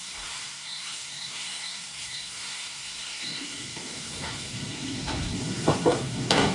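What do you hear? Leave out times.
Food sizzling in a frying pan on the stove, stirred with a spatula, with a steady hiss.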